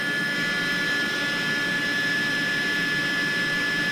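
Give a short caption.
Table saw running steadily while its blade cuts a wooden board in repeated passes to nibble out a notch.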